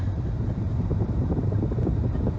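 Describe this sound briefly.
Road and wind noise from a moving car on a highway, with a low rumble and wind buffeting the microphone, growing steadily louder.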